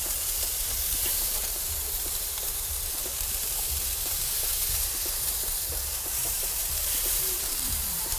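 Chicken kebab skewers sizzling steadily on the hot grates of a gas grill preheated to about 600 degrees, with occasional light clicks.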